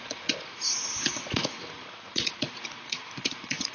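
Typing on a computer keyboard: irregular key clicks, some loud and sharp, as a short line of text is entered. A short high hiss sounds about a second in.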